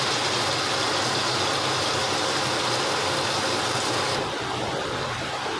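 Beaten egg sizzling as it is poured into a hot, oiled stainless-steel wok, with a steady low hum underneath. The sizzle cuts off abruptly a little over halfway through, leaving the hum.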